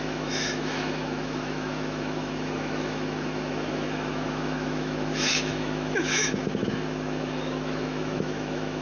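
Steady electrical hum from the microphone and stage sound system, with two short sharp sniffs a little past the middle, followed by a quick run of soft knocks on the microphone and one more faint click near the end.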